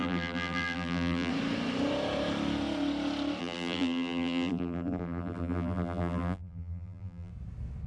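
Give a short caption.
A 1966 Chevrolet Nova's 408 cubic-inch small-block V8 with Hooker headers and dual exhaust drives past.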